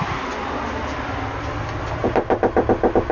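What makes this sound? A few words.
door knocking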